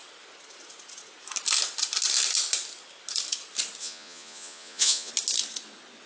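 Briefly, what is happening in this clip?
Clear plastic packet of bonito flakes crinkling as a hand digs into it and pulls the flakes out, in several short spells of rustling.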